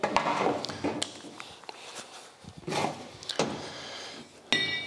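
Handling noise as a sheet-metal motorcycle fender panel is picked up and moved about on a metal workbench, with scrapes and light knocks, and a short metallic ring near the end.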